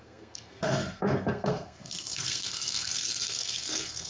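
A few knocks of a metal pan and spoon in a kitchen sink, then a tap running steadily into the pan from about two seconds in.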